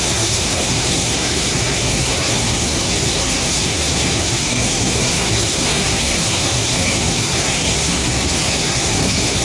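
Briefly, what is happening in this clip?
Plastic film slitting and rewinding machinery running, a steady noisy hum. A low steady hum runs under it in the stretch between two brief dropouts.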